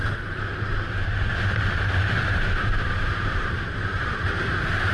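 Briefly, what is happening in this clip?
Wind rushing over a skiing GoPro's microphone, with skis scraping and hissing on packed snow during a downhill run.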